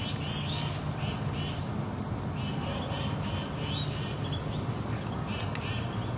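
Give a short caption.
Wild birds calling in woodland: repeated short chirps and chattering runs, some with quick falling notes, over a faint steady low hum.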